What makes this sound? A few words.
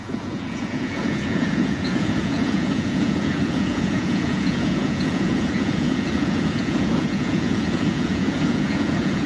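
freight train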